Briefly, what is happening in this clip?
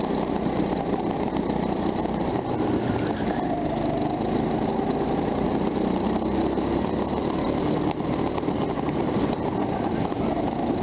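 Go-kart's small engine running hard, heard from on board the kart, its pitch rising and falling over and over as the driver lifts and accelerates through the corners.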